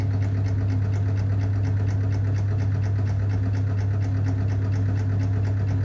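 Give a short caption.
Electric hydraulic pump of a concrete compression testing machine running with a steady low hum while it loads a concrete test cube.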